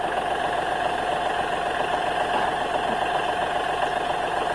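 John Deere 5065E tractor's diesel engine idling steadily, an even, unchanging hum.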